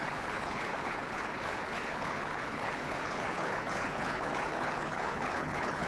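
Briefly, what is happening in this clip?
Audience applauding steadily after an orchestral piece.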